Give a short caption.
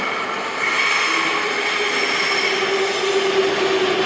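Busan Metro Line 3 electric train pulling into the station, its wheels running on the rails with a continuous rumble.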